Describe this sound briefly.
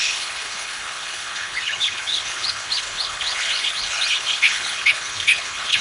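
Oriental reed warbler singing.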